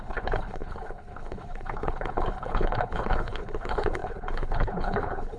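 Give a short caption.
Riding noise from a bicycle: tyres rolling over a rough surface, with constant rattles and knocks from the bike and the camera mount.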